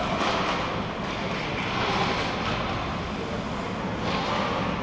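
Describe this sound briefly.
Steady, noisy ice hockey rink ambience: skating on the ice and voices in the arena blurred into one continuous wash, with faint distant shouts.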